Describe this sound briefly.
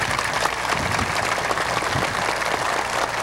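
Large audience applauding, many hands clapping at once in a steady, even patter.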